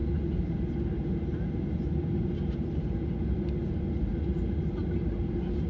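Boeing 737-800's CFM56-7B engines running steadily at low thrust, heard inside the cabin as an even, deep rumble with a steady hum while the airliner rolls slowly on the ground before its takeoff roll.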